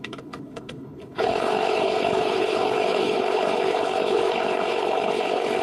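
A few handling clicks as the inflation needle goes into a soccer ball. About a second in, the Suaoki DC 12 V portable tire inflator's compressor starts and runs steadily with a constant hum, pumping up the ball.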